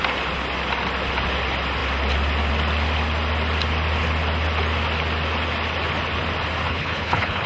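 River water flowing steadily, an even rushing noise, with a low steady hum underneath and a couple of faint clicks.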